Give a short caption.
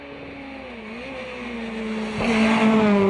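Peugeot 306 GTI hill-climb race car's engine at high revs, driven hard through the gears. Its pitch climbs and drops again and again as it shifts and lifts for corners.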